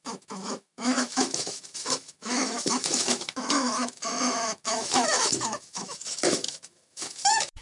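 Short-beaked echidna giving a string of short squeaky grunts and snuffles in quick, irregular succession.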